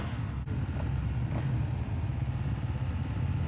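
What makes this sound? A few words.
motocross bike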